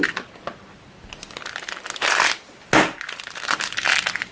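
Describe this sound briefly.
Thin plastic packaging crinkling and rustling in irregular bursts as small bags and a clear plastic cup are handled, opened and emptied.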